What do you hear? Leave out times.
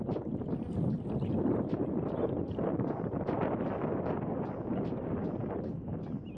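Wind buffeting the microphone on open water, with water lapping and small splashes and drips as a wet monofilament gill net is hauled hand over hand out of the lake.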